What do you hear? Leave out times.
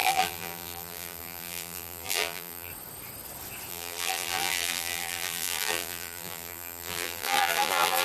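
Handling sounds.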